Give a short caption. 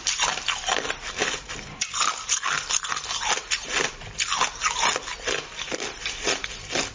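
Close-up chewing and crunching of a mouthful of crushed ice: a dense, irregular run of crisp crunches and crackles, with a wooden spoon scraping through the ice in the bowl now and then.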